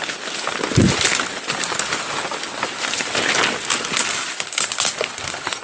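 Footsteps crunching through dry leaf litter while leafy branches and twigs brush and crackle against the body, pushing through dense forest undergrowth. Irregular crackles throughout, with a heavier thump about half a second in.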